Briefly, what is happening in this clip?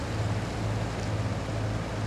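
Boat engine running steadily under way with a low, even throb, over the rush of water.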